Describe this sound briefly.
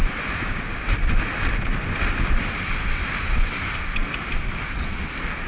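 Wind buffeting a rider-mounted camera's microphone as the horse moves at speed across open grass, an irregular rushing and rumbling with a few faint clicks.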